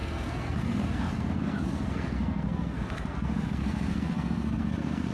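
Outdoor city-square ambience: a steady low rumble under faint voices of a crowd.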